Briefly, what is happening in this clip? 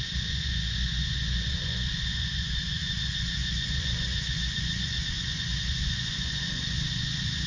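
Steady, high-pitched chorus of forest insects droning without a break, with a low rumble underneath.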